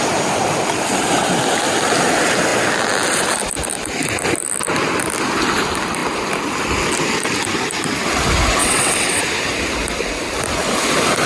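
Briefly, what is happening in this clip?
Small ocean waves breaking and washing up a pebbly black-sand beach.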